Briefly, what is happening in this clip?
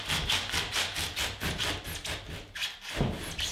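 A bare hacksaw blade, held in both hands, sawing through cured expanding spray foam that fills a hole in a hollow-core door.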